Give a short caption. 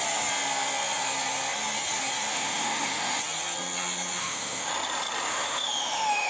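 Parkside Performance PWSAP 40 Li A1 40 V cordless 230 mm angle grinder running at full speed, its 1.9 mm cut-off disc cutting into a clamped steel flat bar with a steady, loud grinding screech.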